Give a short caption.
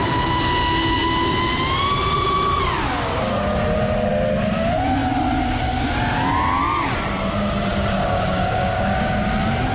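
Four T-Motor F40 Pro III 2400kv brushless motors of an FPV freestyle quadcopter screaming, recorded on the quad itself, with wind rush underneath. The pitch follows the throttle.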